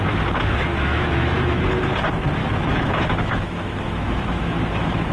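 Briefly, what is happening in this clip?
Škoda 1203 ambulance driving, heard from inside the cabin: steady engine hum and road noise.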